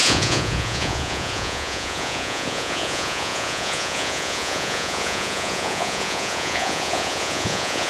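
Steady, faint trickle and splash of water from a courtyard water fountain. A short thump sounds just after the start.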